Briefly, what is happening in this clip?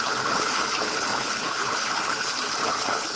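Water rushing and splashing along the hull of a Pacer sailing dinghy moving fast through choppy water, a steady hiss.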